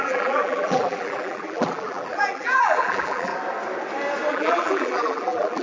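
Ice rink ambience: distant, echoing voices from the arena, with a louder falling call about two and a half seconds in and a couple of sharp knocks.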